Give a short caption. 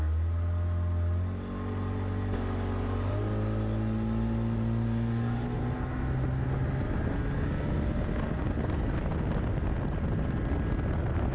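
Addictor 190 mini boat's Tohatsu 30 outboard opening up.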